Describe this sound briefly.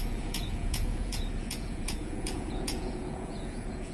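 Distant passenger train running across open fields, a low steady rumble.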